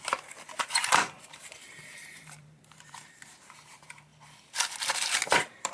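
A small cardboard box being opened by hand: paperboard scraping and rustling as the end flap is worked open about half a second in, then louder crinkling of a plastic bag near the end as the servo in it comes out of the box.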